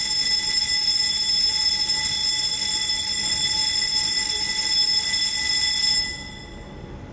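An electric alarm bell ringing loudly and steadily, stopping suddenly about six and a half seconds in.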